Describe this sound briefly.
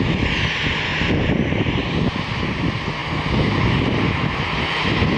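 Jet airliner engines running, a steady rumble and hiss with a faint high whine.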